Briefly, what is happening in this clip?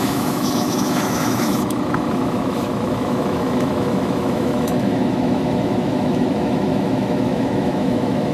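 Airbrush spraying a thinned flow coat of clear: a steady hiss over a steady motor hum.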